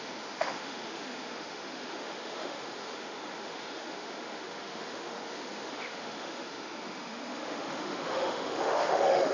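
Steady hum of distant road traffic, swelling over the last couple of seconds as a vehicle passes, with one small click about half a second in.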